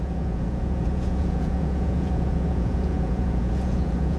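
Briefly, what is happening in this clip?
A steady mechanical hum under hand-scraping of pumpkin pulp, broken by a few sharp knocks and light metallic clinks.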